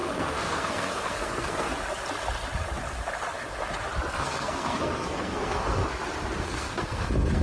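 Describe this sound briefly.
Water rushing and splashing past the hull and through the wake of a Sea Pearl 21 sailboat under sail in choppy seas, a steady wash of noise with wind buffeting the microphone.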